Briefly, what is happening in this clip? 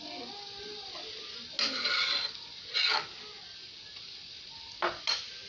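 Metal cooking pots being handled on a gas stove to set up a steamer.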